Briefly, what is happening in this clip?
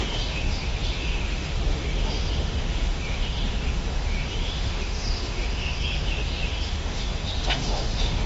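Small birds singing in the reeds and trees, many short overlapping chirps and calls, over a low steady rumble of background noise.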